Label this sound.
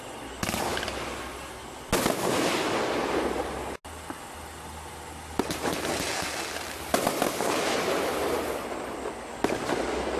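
fireworks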